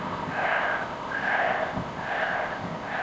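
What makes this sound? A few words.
cat breathing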